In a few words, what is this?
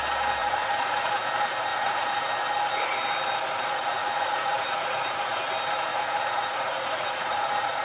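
milling machine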